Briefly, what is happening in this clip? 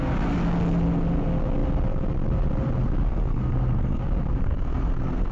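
Car engine heard from inside the cabin while driving hard on a racetrack: its pitch rises and falls repeatedly with throttle and gear changes, over steady road and tyre noise.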